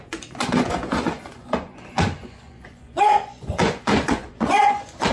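Dog barking: a series of short, sharp barks, sparse at first and coming in quick succession from about halfway through. These are demand barks; the dog wants to be let upstairs.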